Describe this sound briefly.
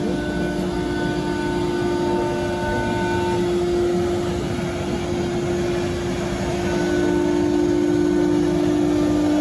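CNC router spindle running and cutting into a melamine-faced panel, with the dust-extraction hose drawing air through the brush shoe. It makes a continuous whine over a rushing hiss, and the whine steps to a different pitch a few times.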